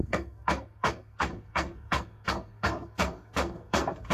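Hammer nailing a wooden plank down onto log roof beams: a steady run of about a dozen sharp blows, roughly three a second.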